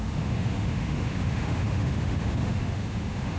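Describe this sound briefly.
Fan and Mortar Geysers erupting: a steady roar of water and steam jetting from the vents, heavy in low rumble.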